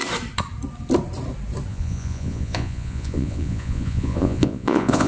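Irregular sharp plastic clicks and knocks as a kitchen knife pries apart the snap-fit casing of a PLDT Home prepaid WiFi modem, with the knife set down on the table partway through and a short cluster of clicks near the end, over a steady low rumble.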